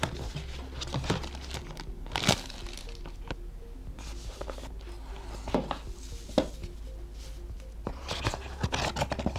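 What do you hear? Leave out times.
Paper and cardboard packaging of a smartphone box being handled: rustling and sliding of paper sleeves and card inserts.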